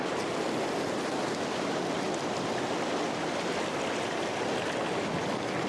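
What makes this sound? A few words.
ocean surf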